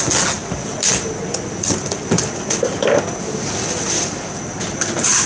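Plastic wrap rustling and crackling in short bursts, with light clicks and taps, as trays of food are handled and wrapped.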